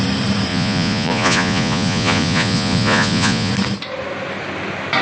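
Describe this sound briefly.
Steady background hum with a scatter of light clicks and taps as ingredients are tipped from a plastic container and shaken from a sachet into an aluminium pot.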